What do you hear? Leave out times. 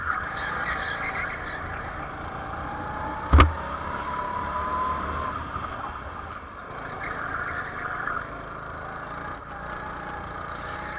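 Go-kart engine running hard on track laps, its pitch rising and falling again and again with throttle through the corners.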